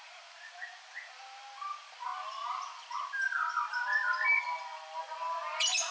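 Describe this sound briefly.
Ashy drongo (srigunting abu) calling.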